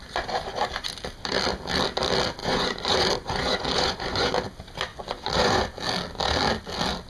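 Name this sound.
scratching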